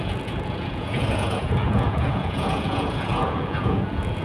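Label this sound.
boat engine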